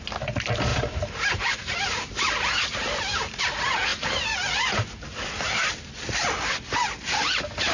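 Stiff plastic-bristled tire brush scrubbing a soapy, foamed tire, in quick, uneven strokes with a squeaky scratching sound.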